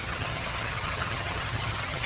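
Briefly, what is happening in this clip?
Steady rushing of a small waterfall pouring into a pool.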